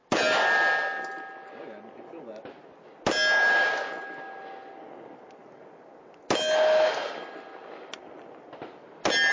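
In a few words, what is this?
revolver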